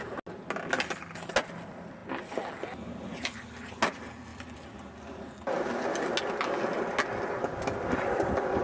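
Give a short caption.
Skateboard on concrete.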